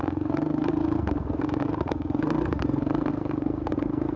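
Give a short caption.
Trail motorcycle engine running steadily under way, with many sharp knocks and rattles as the bike goes over rough, rocky ground.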